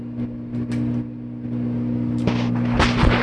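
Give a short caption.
Microwave oven running with a steady hum and a few loud knocks.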